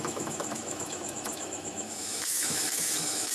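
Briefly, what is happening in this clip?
Scorpion toy steam engine running fast, with a rapid, even chuffing and a steady steam hiss.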